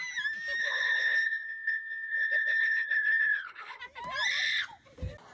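A girl screaming in fright at a turtle crawling up her: one long, very high-pitched scream held for about four seconds, sagging slightly in pitch, then a second, shorter scream. A low thump follows near the end.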